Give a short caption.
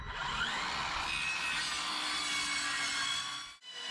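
A series of separate scraping strokes on an 11 mm OSB board as it is marked out for cutting.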